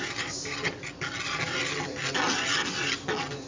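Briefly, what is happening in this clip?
A metal fork stirring eggs and scraping across the bottom of a nonstick frying pan in repeated, irregular rasping strokes.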